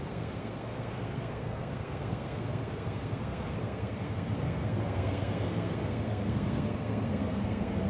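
Steady low engine drone of a simulated aircraft flying past, played through the dome's sound system, swelling a little past the middle.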